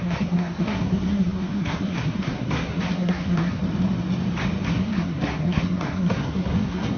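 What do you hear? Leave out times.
Passenger train coaches rolling past at close range, wheels clicking repeatedly over rail joints over a steady low hum.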